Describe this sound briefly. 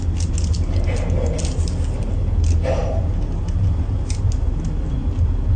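Pencil scratching and tapping on tracing paper in short irregular strokes as a red pencil goes over the lines of a drawing to transfer it. A low steady hum runs underneath.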